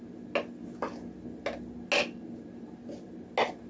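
Metal utensil knocking against a ceramic mixing bowl while cutting lard into flour: six sharp, irregular clinks, the loudest a little past two seconds in.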